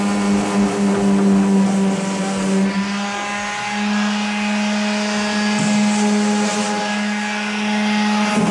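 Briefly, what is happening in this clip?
Electric orbital sander running against the wooden inside of a canoe hull: a loud, steady motor hum that shifts in tone a few times.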